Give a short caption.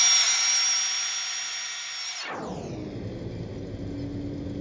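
A John Deere 9500 combine harvesting soybeans, heard sped up.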